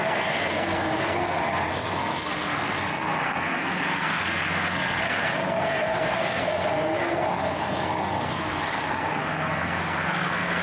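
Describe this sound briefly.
Jeep Liberty 2.8 CRD four-cylinder turbo-diesel held at high revs while its tyres squeal and spin in repeated doughnuts.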